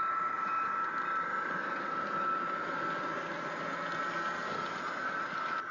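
Model passenger train rolling past on layout track: a steady whine over an even rumble of wheels on rail.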